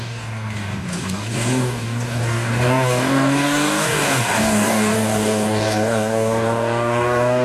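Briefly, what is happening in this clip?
BMW E36 engine revving hard, its pitch climbing and falling again and again through gear changes and lifts of the throttle.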